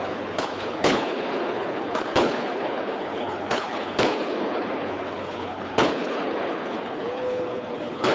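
Fireworks going off in a street, about eight sharp bangs at irregular intervals, some in quick pairs, over a steady loud din.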